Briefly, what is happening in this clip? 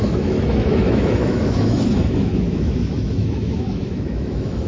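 Double-stack intermodal freight train rolling past: the steady noise of its well cars' steel wheels running on the rails.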